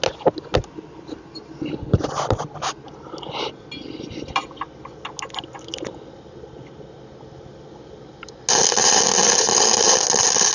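Light knocks and clinks of steel parts being handled and set in place. About eight and a half seconds in comes a harsh, crackling burst of noise from a metalworking tool, lasting about two seconds.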